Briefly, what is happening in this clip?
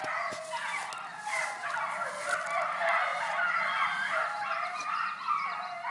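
Pack of hounds baying in full cry as they run a rabbit's trail, many voices overlapping.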